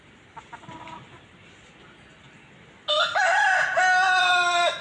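Rooster crowing once, a loud call of nearly two seconds that starts about two and a half seconds in, with a short dip in the middle. Faint hen clucks come before it, about half a second in.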